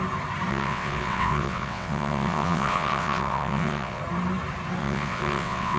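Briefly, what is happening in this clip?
A car doing donuts.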